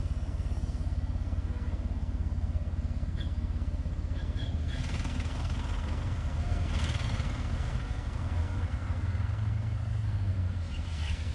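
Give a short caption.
A motorcycle engine running steadily while being ridden, with a constant low rumble; other traffic passes now and then.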